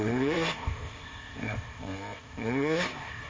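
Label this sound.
dirt bike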